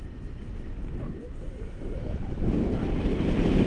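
Wind rushing over the camera's microphone during a tandem paraglider flight, a low rumbling buffet that grows louder for the last second or so.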